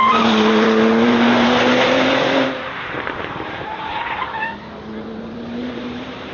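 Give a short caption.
Bentley Batur's twin-turbocharged W12 engine accelerating hard, its note rising in pitch.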